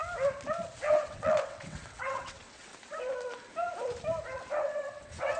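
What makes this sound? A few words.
beagle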